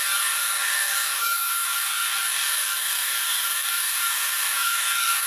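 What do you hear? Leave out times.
Portable jobsite table saw running with a steady whine while ripping hardwood boards along the fence.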